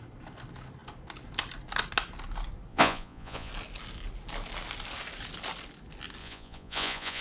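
Fishing-lure packaging crinkling as it is handled, with scattered clicks and one sharp click about three seconds in.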